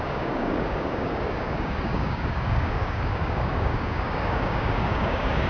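Rushing whitewater of a river rapid, a steady noise without distinct events, with wind rumbling on the microphone. The low rumble grows a little louder toward the end as the boat closes on the rapid.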